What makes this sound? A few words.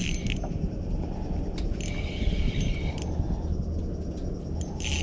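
fishing reel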